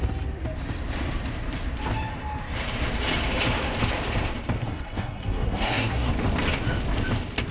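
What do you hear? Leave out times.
Tram running along the track, its wheels rumbling on the rails.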